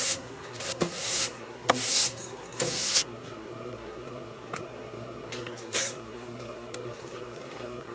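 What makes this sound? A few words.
broom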